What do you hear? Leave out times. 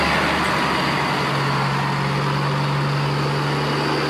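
Remote-control toy wheel loader working: a truck-like engine sound rising and falling in revs, with the thin whine of small electric motors gliding up and down.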